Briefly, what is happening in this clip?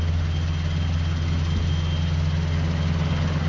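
NH90 helicopter's twin turboshaft engines and main rotor running on the ground: a steady low rotor drone with a steady high turbine whine.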